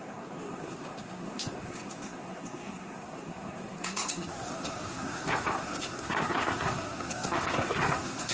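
Chunks of daikon radish dropped one after another into a cast-iron pot of beef broth: from about four and a half seconds in, a run of splashes and knocks over a faint steady tone. Before that there is only faint handling as a mesh strainer of cooked vegetables is lifted out of the broth.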